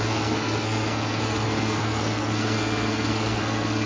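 Large John Deere farm tractor's diesel engine running steadily under load as it pulls a tile plow laying plastic drainage tile, a constant deep hum.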